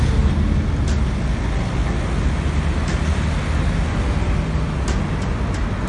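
Road traffic with cars and buses running and passing, a steady low rumble of engines and tyres.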